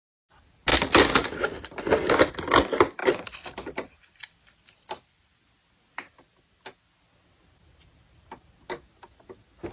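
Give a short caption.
Small cardboard toy boxes and plastic packaging being handled and opened by hand.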